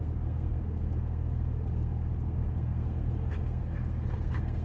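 Steady low drone of an idling truck engine. Near the end come a few short plastic clicks and crackles as a water bottle is handled and its cap screwed on.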